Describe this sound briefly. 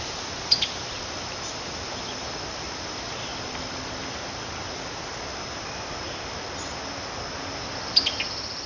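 A steady, high-pitched insect chorus drones without a break.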